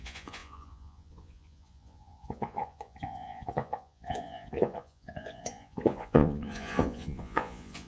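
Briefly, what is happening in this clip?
Glass jug of milk knocked as it is lifted.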